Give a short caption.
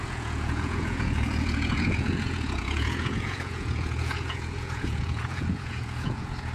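Nissan Patrol 4x4 engine running as the truck crawls slowly over loose riverbed stones, with short knocks and crunches from the stones under the tyres.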